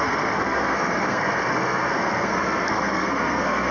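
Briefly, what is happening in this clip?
Steady rush of flowing river water.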